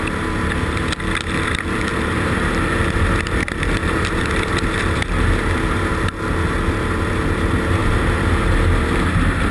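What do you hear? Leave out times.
Ice kart engine running at speed, heard from a camera mounted on the kart, with a steady rush of wind and noise.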